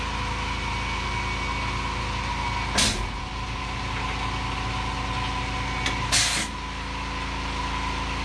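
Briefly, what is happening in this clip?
Tormach 1100M CNC mill running with a steady machine hum.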